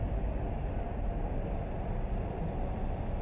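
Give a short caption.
Steady low rumble of outdoor town ambience, heaviest at the very bottom, with no single clear event standing out.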